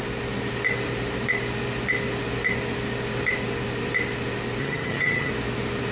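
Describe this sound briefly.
Henny Penny Velocity pressure fryer's control panel beeping with each press of its arrow button: about ten short, high-pitched beeps at uneven intervals as the tech-mode screens are stepped through, over a steady low hum.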